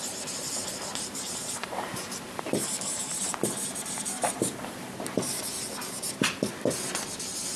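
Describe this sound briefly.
Marker writing on a whiteboard, faint: scratchy strokes with scattered light ticks as the letters are formed.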